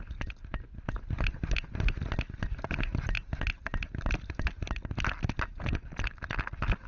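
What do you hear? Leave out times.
Action camera strapped to a running dog's harness, jolting with every bound: rapid, irregular knocks and rattles of the camera mount and harness, over wind buffeting the microphone.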